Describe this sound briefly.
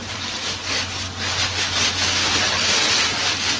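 Butter sizzling as it melts in a hot stainless-steel pan: a steady crackling hiss.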